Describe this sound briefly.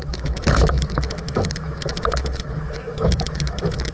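Water splashing and slapping against a racing outrigger canoe's hull as the crew paddles.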